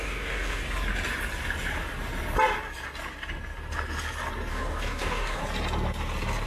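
A single short, loud vehicle horn toot about two and a half seconds in, over a steady hiss of street noise.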